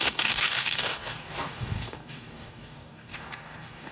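Foil wrapper of a Yu-Gi-Oh booster pack crinkling as the cards are pulled out, loudest in about the first second. It then dies down to faint rustles of cards being handled.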